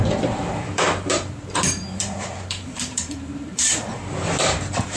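Light clicks and knocks of metal gearbox parts and hand tools being handled on a workbench, about eight at uneven spacing, the loudest a knock right at the start.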